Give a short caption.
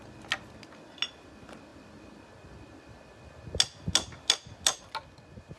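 Hammer striking a chipping hammer set into a landscape log, chiselling out the wood between two saw slits to cut a notch. Sharp knocks come in short runs.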